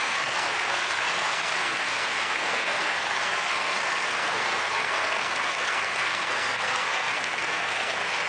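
Large audience applauding, a dense steady clapping that eases a little near the end.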